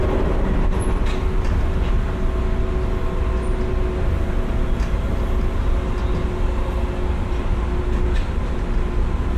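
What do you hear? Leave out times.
Running sound of a JR 201 series electric train heard from inside the carriage: wheels on rail under a steady hum.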